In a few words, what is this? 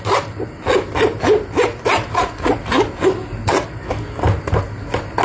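strainer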